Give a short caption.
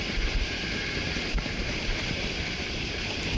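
Off-road 4x4 driving along an unpaved mountain track: a steady rushing noise with irregular low thumps.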